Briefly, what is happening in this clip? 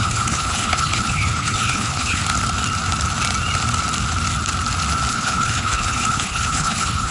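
Brood X periodical cicadas in a chorus: a steady drone held on one pitch, with a crackling rustle underneath from the massed insects.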